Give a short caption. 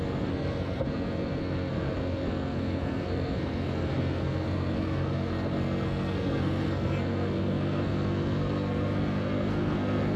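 Motorcycle engine running under steady throttle, its note slowly rising as the bike gathers speed, over wind rushing past the microphone.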